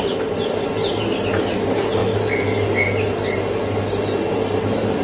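Four-day-old chicks peeping: many short, high, falling cheeps in quick succession, over a steady low hum.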